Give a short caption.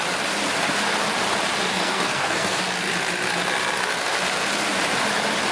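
Several toy electric trains running round a model layout: a steady whirring rattle of small motors and wheels on the track.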